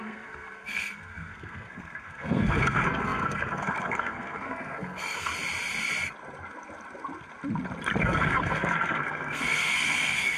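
Scuba diver breathing through a regulator underwater: two bubbly exhalations, each followed by a shorter hiss of inhalation. The sound cuts off abruptly near the end.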